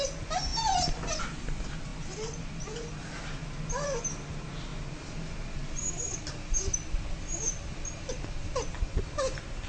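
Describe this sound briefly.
Alaskan Malamute whimpering in fear.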